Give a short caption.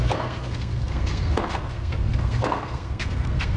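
Tennis rally.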